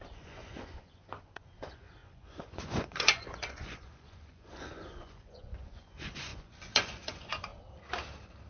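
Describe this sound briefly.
Footsteps and handling of a chain-link fence gate: scattered metal clanks and rattles as the gate is gripped and opened.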